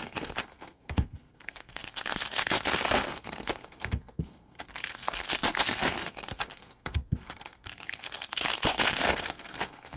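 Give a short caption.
Trading card pack wrappers being torn open and crinkled in about five bursts.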